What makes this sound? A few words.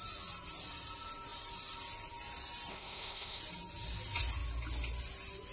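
hand rubbing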